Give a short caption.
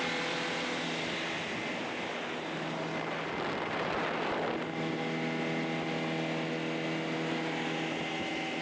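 Motorboat engine running steadily at speed with water rushing past the hull.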